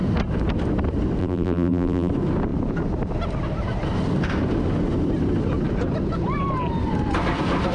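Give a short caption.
Bolliger & Mabillard hyper coaster train running its course at speed: a steady roar of wheels on steel track mixed with wind blasting the microphone.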